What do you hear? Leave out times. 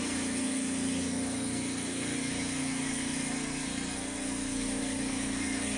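Refrigeration system running: a steady hum with a constant high hiss over it.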